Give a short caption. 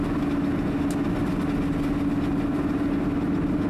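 A car's engine and tyre noise heard from inside the cabin while driving along at steady speed.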